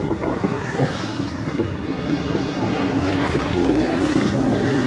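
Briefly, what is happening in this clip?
Motorcycle riding on a dirt track: loud wind buffeting the microphone over the engine running.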